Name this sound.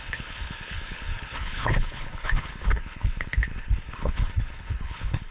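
footsteps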